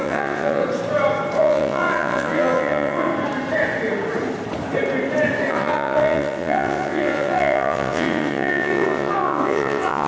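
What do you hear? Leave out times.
A crowd of young people talking at once in a large church sanctuary, many overlapping voices with no single speaker standing out, along with footsteps on the floor.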